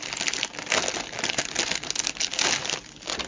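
Clear plastic packaging bags crinkling as they are handled, a dense crackle that dies down about three seconds in.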